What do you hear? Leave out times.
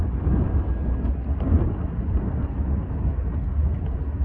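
Wind buffeting the microphone, a steady low rumble, with the distant running of a small cargo ship's engines beneath it as the ship turns in the river.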